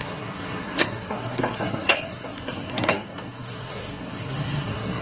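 Sharp metallic clinks and knocks of transmission parts being handled as the valve body of a 42RLE automatic transmission is worked loose from the case, the loudest about a half, one and a half and two and a half seconds in, over a steady low background hum.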